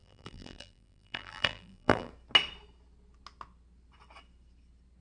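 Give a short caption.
Metal kitchenware clinking and knocking: a small metal scoop, an opened coffee tin and a stainless steel dosing cup handled while ground coffee is measured out on a scale. A string of sharp clinks, some ringing briefly.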